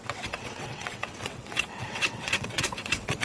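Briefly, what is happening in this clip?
Hand-threading a nut onto a car side mirror's mounting stud inside the door.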